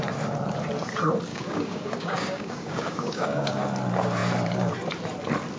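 A cat and a pug biting and chewing kernels off an ear of corn on the cob: scattered short wet clicks of teeth and mouths on the cob. A low held sound lasts about a second and a half past the middle.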